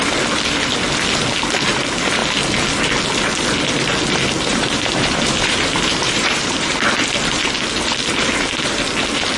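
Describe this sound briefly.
Steady rain falling, with many individual drops ticking.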